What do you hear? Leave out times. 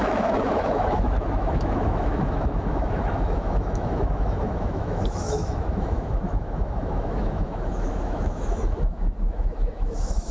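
A CrossCountry HST moves past at close range.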